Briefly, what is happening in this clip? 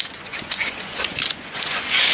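Climbers moving off along a via ferrata: footsteps and clattering climbing gear, heard as irregular knocks and clicks with brief rustling.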